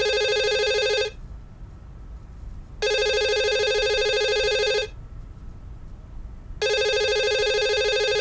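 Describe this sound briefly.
Corded desk telephone ringing.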